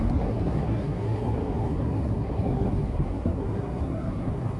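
Steady wind rush and engine noise from a Honda CB500X motorcycle being ridden, heard on an action camera's microphone.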